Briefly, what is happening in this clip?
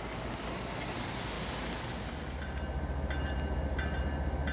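Freight train passing.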